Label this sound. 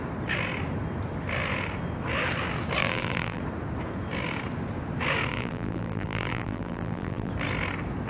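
duck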